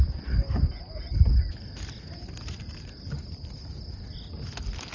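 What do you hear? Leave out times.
Hands pressing dough on a wooden board and folding it in squares of baking paper.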